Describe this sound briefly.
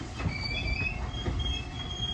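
JR commuter train running, heard from inside the front car: a steady low rumble of wheels on track with occasional clicks.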